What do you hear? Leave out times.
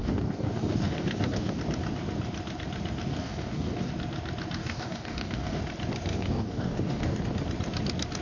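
Farm tractor engine running steadily, with a rapid, even firing beat.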